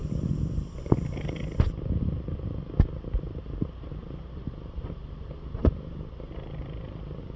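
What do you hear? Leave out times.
A domestic cat purring softly and steadily as it rests curled up, with a few faint clicks scattered through.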